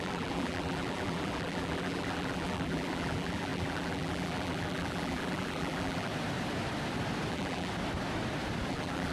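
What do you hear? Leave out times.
A large river waterfall in heavy flow: a loud, steady, even rush of falling water with no break or change.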